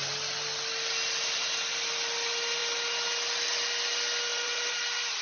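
Interskol PTs-16/2000T 2 kW electric chainsaw test-running after a new armature, bearings, brushes and drive sprocket were fitted. Its motor's whine rises quickly and holds steady over a loud rushing hiss, then winds down near the end as the motor coasts to a stop.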